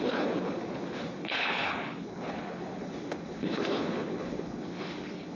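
Softballs hitting the turf and the catcher's mitt and protective gear in a blocking drill: a pair of sharp knocks just after the start, a single one a little under one and a half seconds in, and another pair about three and a half seconds in.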